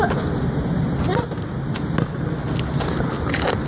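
A basketball hitting hard surfaces outdoors after a shot. There are two sharp impacts about a second apart, then a fainter one near the end.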